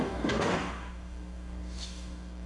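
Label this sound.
exhaust pipe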